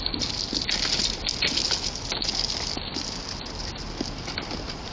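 Rustling and small irregular knocks close to a body-worn camera's microphone, from the placard and its wooden stick being handled against it, over a steady hiss of street noise.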